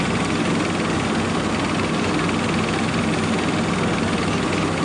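Engine of a small tracked rice-hauling carrier idling steadily, an even low mechanical hum.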